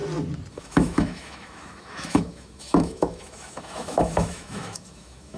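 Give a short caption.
Hands handling cardboard iPhone 13 Pro boxes.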